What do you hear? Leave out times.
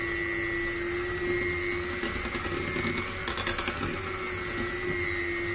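Electric mixer running steadily at low speed, beating pukis batter of flour, sugar, eggs and coconut milk, with a constant motor whine.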